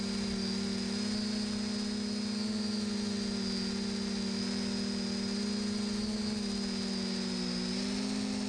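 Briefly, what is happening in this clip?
Multirotor drone's electric motors and propellers whining steadily, as heard from the camera it carries, the pitch dipping and rising as it manoeuvres.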